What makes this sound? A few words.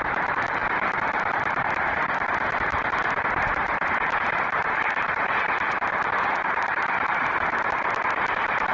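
fireworks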